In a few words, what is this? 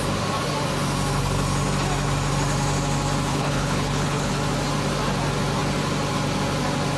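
backhoe engine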